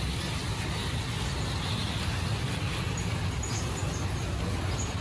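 A steady low rumble with an even background hiss, unchanging throughout.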